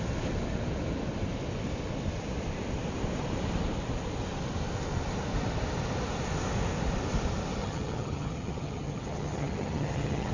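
Sea surf: small waves breaking and washing up a sandy beach in a steady rush, swelling briefly about six and a half seconds in, with wind buffeting the microphone.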